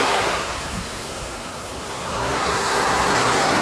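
Small waves washing up onto a sandy beach: a steady hiss of surf that fades in the middle and swells again toward the end as the next wave comes in.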